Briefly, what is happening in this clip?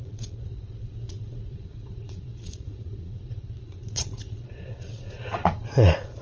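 Garlic cloves being peeled by hand: faint, scattered crackles and ticks of the dry papery skin being picked and torn off, over a steady low hum.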